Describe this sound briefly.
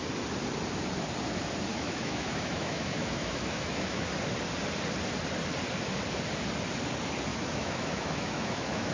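Whitewater stream rushing over rock ledges and a small waterfall: a steady rush of water.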